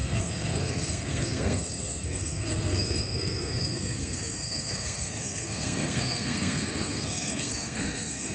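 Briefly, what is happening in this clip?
Freight cars of a mixed freight train rolling past at speed: a continuous steel-wheel rumble on the rails, with a steady high-pitched whine from the wheels over it.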